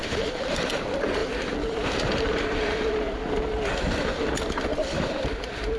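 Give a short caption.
Mountain bike riding fast over a rough trail: wind on the camera microphone, tyres rumbling over gravel, and many short knocks and rattles of the bike over bumps.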